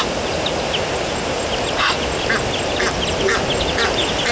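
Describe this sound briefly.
Short, sharp animal calls, first a few single ones.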